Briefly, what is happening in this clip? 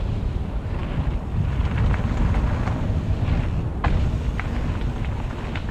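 Wind buffeting the microphone of a riding mountain biker's camera, with scattered sharp knocks and rattles from the bike as it rolls over the bumpy dirt trail.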